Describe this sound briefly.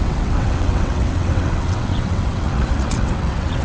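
A few faint, sharp metallic clicks as forceps work a popper's treble hooks out of a bass's mouth, with some soft handling rustle, over a steady low rumble.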